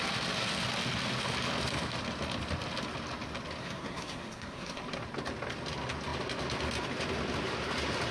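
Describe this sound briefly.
HO-scale model trains running along the track, a steady rattle of wheels and motor.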